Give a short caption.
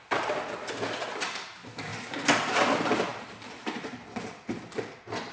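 Packaging being handled: a clear plastic tray crinkling and a cardboard box rustling, with several thumps as items are set down on a tabletop.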